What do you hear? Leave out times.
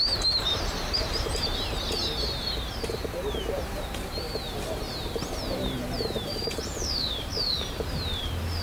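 Small birds chirping: a quick run of high calls.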